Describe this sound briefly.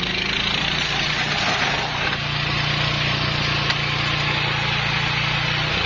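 Small petrol engine of a walk-behind flail mower running steadily while its chopping rotor cuts through tall dry grass.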